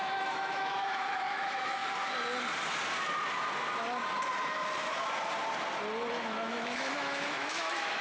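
Ice hockey play: skate blades carving and scraping on the rink ice as players skate and stop, with players' and spectators' voices calling out over the top.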